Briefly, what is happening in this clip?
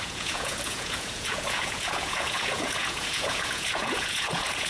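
A person wading through a shallow creek: irregular small splashes and sloshes of water from each step.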